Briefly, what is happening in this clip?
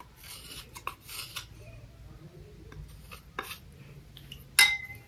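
Slate cubes being cleaned: faint, short scratchy strokes in irregular bursts.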